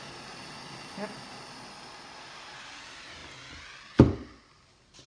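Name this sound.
torch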